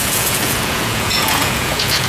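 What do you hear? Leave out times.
A steel ladle clinking against a large steel soup pot and ceramic bowls as broth is ladled out, with scattered short clinks and knocks over a steady low rush of background noise.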